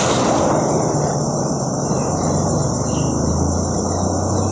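Steady high-pitched drone of insects over the low, steady rush of the flooded Bhadra River.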